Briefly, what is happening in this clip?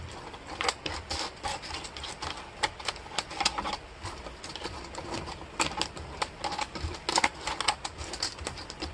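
Wooden jigsaw puzzle pieces clicking and clattering against each other and the tabletop as hands sort and slide them about, a dense, irregular run of small taps and clicks.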